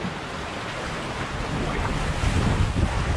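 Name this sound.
water slide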